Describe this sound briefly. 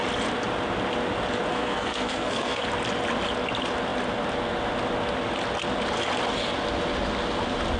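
Seawater washing and lapping against concrete steps: a steady rush with scattered small splashes and drips, over a faint steady hum.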